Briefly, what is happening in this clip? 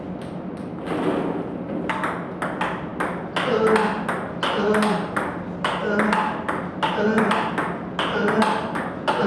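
Table tennis balls being struck in multi-ball forehand practice.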